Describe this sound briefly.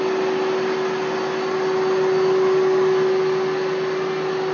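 ECOVACS DEEBOT N30 PRO OMNI robot vacuum running on the Strong suction setting, a steady whirring whine over a hard floor.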